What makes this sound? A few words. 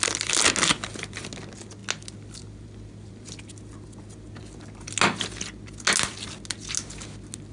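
slime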